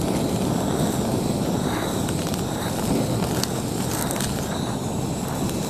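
Handheld gas kitchen torch running steadily with an open flame, searing the skin of raw fish fillets.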